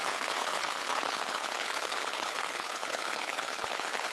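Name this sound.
rain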